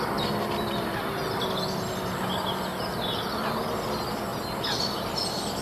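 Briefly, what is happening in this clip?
Remote-controlled carp bait boat's electric motors humming steadily, wavering slightly and fading away as it runs out across the lake. Small birds chirp now and then.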